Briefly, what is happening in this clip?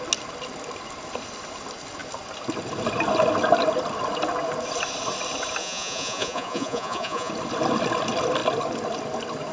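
Scuba diver breathing underwater through a demand regulator.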